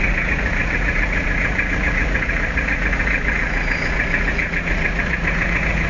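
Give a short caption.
Toyota Hilux LN106's 2.8-litre 3L four-cylinder diesel idling steadily while it warms up, with an even diesel clatter.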